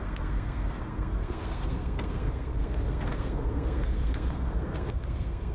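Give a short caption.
Steady low outdoor rumble, with light footsteps and scattered clicks and swishes of dry grass and brush as someone walks along a canal bank.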